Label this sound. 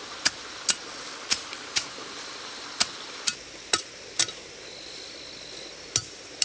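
knocks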